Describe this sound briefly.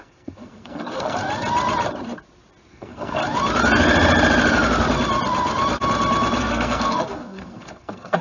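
Electric sewing machine stitching a seam in three runs: two short ones.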